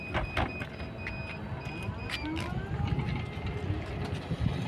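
Trolleybus door warning beeping in a quick, high, dashed pattern, with the clacks of the doors closing. The beeping stops about two and a half seconds in, and a rising electric whine from the BKM 321 trolleybus's traction drive follows as it pulls away.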